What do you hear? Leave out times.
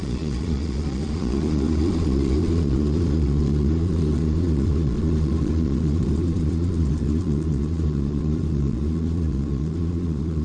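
Boeing 737-800's CFM56-7B engines at low thrust, heard from the cabin over the wing while the airliner taxis onto the runway.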